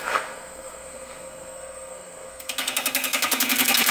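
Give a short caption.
Bowl gouge cutting the outside of a bark-on natural-edge bowl blank spinning on a wood lathe.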